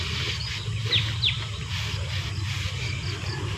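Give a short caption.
Outdoor insect chorus of crickets, a steady high hiss, with short falling chirps heard in two pairs.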